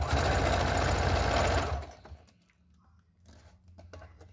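Electric sewing machine stitching bias binding onto clear plastic, running fast for about two seconds and then stopping.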